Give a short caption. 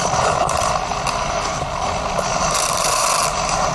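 Small hobby servos of a walking hexapod robot whirring and ticking with each leg movement, their worn-out plastic gears crunching and grinding under load.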